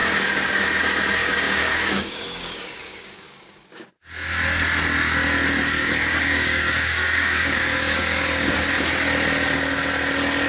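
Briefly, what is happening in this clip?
Electric power saw running steadily while it makes the rough cut through a door for a pet door opening.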